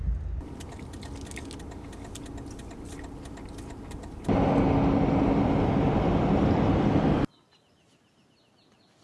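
Inside a Toyota Land Cruiser 80-series on the road. A low cabin rumble gives way to steady road noise, which turns loud at highway speed with a steady drone for about three seconds. The road noise cuts off suddenly to quiet outdoor air with a short run of faint chirps.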